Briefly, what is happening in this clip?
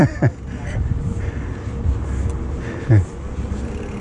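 Wind buffeting the microphone and the rumble of a mountain bike's knobby tyres rolling on a paved path, with a few sharp knocks from bumps.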